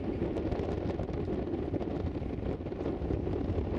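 Strong wind buffeting the camera microphone: a constant, fluttering low rumble with no engine tone in it.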